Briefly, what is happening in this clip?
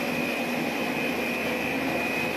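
Double-stage plastic scrap recycling extruder line running: a steady machine drone with several steady low hums and a steady high whine over it.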